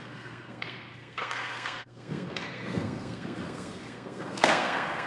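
Ice hockey warm-up sounds: pucks and skates on the ice making a run of thuds and scraping noises, the loudest a sharp hit about four and a half seconds in.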